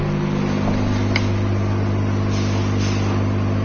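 Steady low electric hum of the laser engraving machine's fans and pumps left running after the job, with a faint tick about one and a half seconds in.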